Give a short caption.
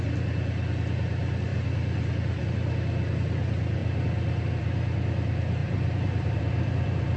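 Class 68 diesel locomotive's Caterpillar V16 engine idling steadily: a loud, even low rumble with faint steady tones above it.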